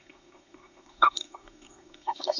Lithuania, Stabulankiai, mating frogs
close-up recording of matings frogs